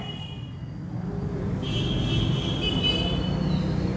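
A low, vehicle-like rumble that swells after about a second and then holds steady, with a steady high-pitched whine heard briefly at the start and again for about a second and a half in the middle.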